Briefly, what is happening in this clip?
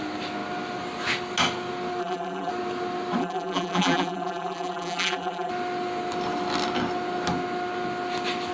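Metal grinder parts knocked and clinked while being handled and fitted.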